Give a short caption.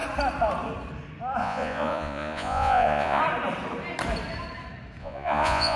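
A badminton rally: rackets hitting a shuttlecock in irregular sharp smacks, with players' feet on the wooden court floor.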